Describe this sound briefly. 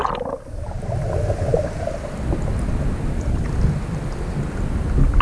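Water sloshing and splashing around a waterproof action camera held at a river's surface.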